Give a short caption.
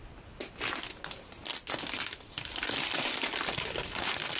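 Plastic wrapping around a rolled diamond-painting canvas crinkling and crackling as it is handled and unwrapped.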